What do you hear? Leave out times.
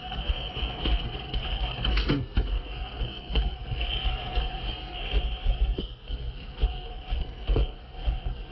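Wind buffeting the microphone and water rushing and slapping under a windsurf board sailing fast through chop: a loud, steady rumble.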